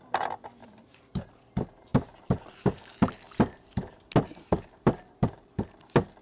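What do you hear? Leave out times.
Wooden pestle pounding red chillies in a stone mortar.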